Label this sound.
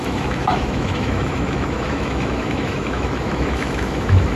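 sizzling butter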